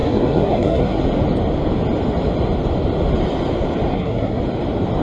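Ocean surf washing over a rock ledge: a steady rush of foaming water with no distinct breaks.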